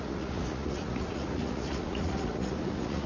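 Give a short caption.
Marker pen writing on a whiteboard: faint, short strokes as a word is written out and underlined.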